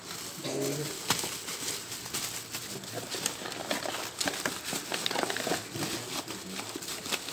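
Plastic bubble wrap crinkling and crackling as it is handled and wrapped around an object, an irregular run of many small sharp crackles.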